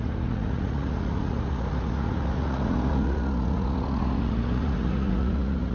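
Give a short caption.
Kawasaki Z900's inline-four engine with an aftermarket exhaust, ridden at low speed and heard from the rider's seat.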